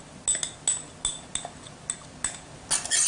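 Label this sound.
glass bowl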